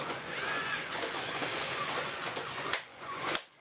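Robosapien RS Media toy robots walking, their small gear motors whirring with a stream of plastic clicks and clatter. The noise drops off sharply about three seconds in, leaving a few separate clicks.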